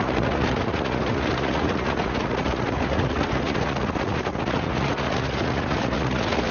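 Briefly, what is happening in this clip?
Steady wind rushing over the microphone at speed, mixed with the road noise of the follow car.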